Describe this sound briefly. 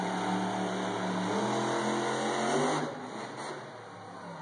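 Monster truck engine revving hard with a steady, heavy note.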